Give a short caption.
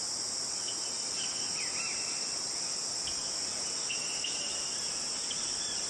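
A steady, high-pitched insect chorus over the even rushing hiss of a stream.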